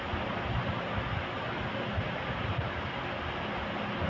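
Steady faint hiss of room tone, with a couple of soft low bumps about two and three seconds in.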